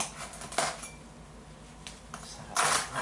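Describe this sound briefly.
Crisp skin of a whole roast suckling pig (lechon) cracking under a kitchen knife's blade.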